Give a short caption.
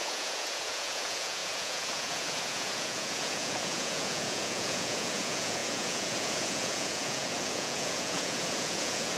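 Uji River in flood, its fast, high water churning past bridge piers in a steady, loud rush. The river is swollen by discharge from Amagase Dam.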